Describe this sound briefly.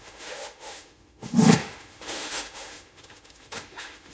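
Paper towel rubbing and wiping inside a throttle body's intake tube, a soft scrubbing rustle from the part being turned in the hands.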